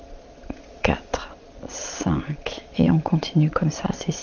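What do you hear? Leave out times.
A woman's soft, near-whispered voice counting out a slow breath, pacing the exhale of a cardiac-coherence breathing exercise, with a few faint mouth or breath clicks before it.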